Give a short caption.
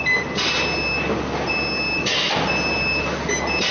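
A stove-grate automatic butt welding machine cycling.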